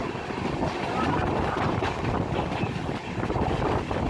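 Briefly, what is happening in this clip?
A train running on the rails: a steady rumble with frequent, irregular clacks of the wheels over the track.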